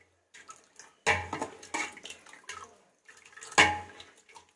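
A hand and a steel ladle working boiled black chickpeas in their cooking liquid in a pressure cooker: wet splashing and dripping with a few sharp knocks, the loudest about a second in and again near four seconds in.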